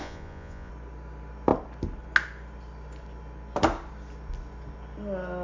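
Several separate knocks and clicks as plastic RC car parts and wire connectors are handled on a table.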